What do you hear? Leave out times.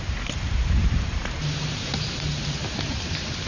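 Footsteps and handling rustle of a handheld camera carried along a forest trail, with a low rumble and a few scattered sharp clicks.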